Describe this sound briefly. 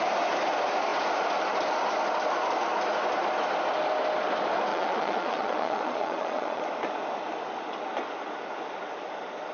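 BR Class 45 'Peak' diesel locomotive D123, its Sulzer engine running with a steady hum as it approaches hauling a train of coaches.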